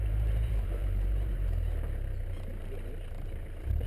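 Four-wheel drive's engine pulling through soft sand, a deep steady rumble. It eases off in the middle and picks up again near the end.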